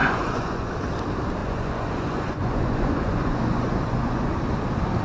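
Steady rush of ocean surf washing around sea rocks, mixed with wind on the microphone.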